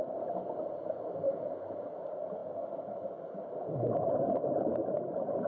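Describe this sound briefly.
Scuba divers' exhaled air bubbling from their regulators, heard underwater as a muffled gurgling rush that swells louder now and then.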